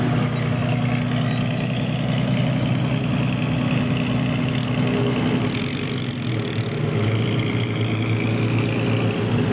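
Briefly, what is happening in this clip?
Vintage racing car engines idling and running slowly at low revs.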